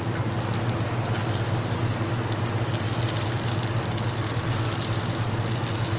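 Cheese frying in a hot pan to make a crisp, sizzling with fine crackles that grow denser about one and a half seconds in, over a steady low machine hum.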